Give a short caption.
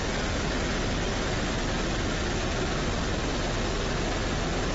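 Helicopter in flight heard from inside the cabin: a loud, steady noise of rotor and engine that does not let up.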